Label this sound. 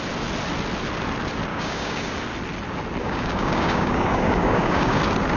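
motorcycle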